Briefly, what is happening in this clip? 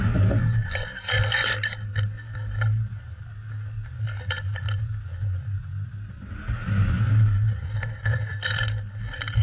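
Underwater sound from an action camera in its waterproof housing, mounted on a cod jigger: irregular clicks, clinks and scrapes as the metal jigger and hook knock about on the line, over a steady low hum.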